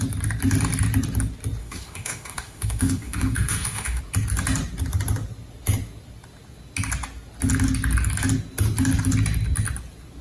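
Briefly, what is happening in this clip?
Typing on a Keychron K3 V2 low-profile mechanical keyboard: quick runs of key clicks, broken by short pauses between phrases.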